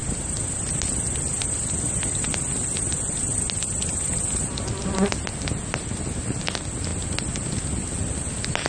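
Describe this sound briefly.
A wood campfire crackling.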